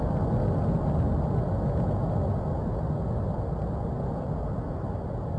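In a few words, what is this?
rumble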